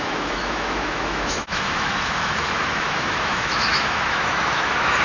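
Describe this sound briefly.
Outdoor ambience.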